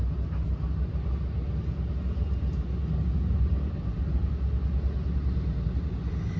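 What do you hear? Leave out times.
Steady low rumble of an NJ Transit MultiLevel passenger coach under way, wheels running on the rails, heard from inside the car.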